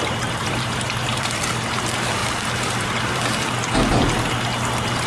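Steady hiss like trickling water with a faint low hum underneath. About four seconds in there is one dull thump as the toy boat is brought into the sandbox set.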